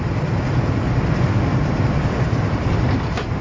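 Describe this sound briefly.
AEC RT double-decker bus's 9.6-litre diesel engine pulling away and running along the road, heard from the upper deck.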